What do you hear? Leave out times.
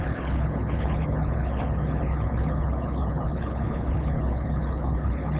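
Steady low motor rumble, like a vehicle engine idling.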